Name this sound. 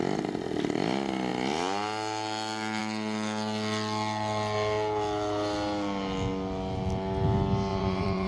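RC plane engine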